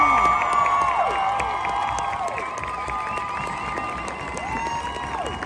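Crowd in the stands cheering, whooping and clapping at the close of a marching band performance. It is loudest at the start and slowly tapers off, with several long falling whoops.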